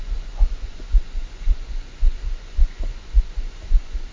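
Low, irregular thumps and rumble on the action camera's microphone, about two or three a second, over a faint steady hiss of flowing river.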